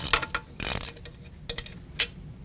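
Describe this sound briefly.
Socket ratchet with a large Phillips driver bit clicking in short rapid runs as it loosens the tight base screws of a KitchenAid stand mixer.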